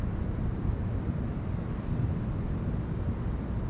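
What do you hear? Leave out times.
Wind buffeting the microphone: a steady low rumble with a hiss above it.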